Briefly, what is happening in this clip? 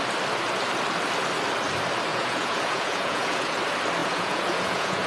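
Shallow river running over rocks, a steady rush of water.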